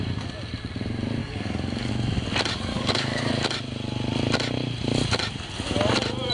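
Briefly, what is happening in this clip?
A trials motorcycle engine running.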